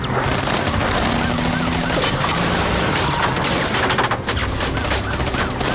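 Dense automatic gunfire, a long run of rapid shots, heard from inside a car under attack, with bullets striking its glass and bodywork.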